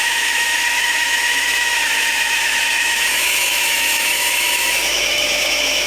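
Shop-built bandsaw running steadily as its blade rips lengthwise through a small log, an even machine noise with a steady whine. Its tone shifts about four and a half seconds in.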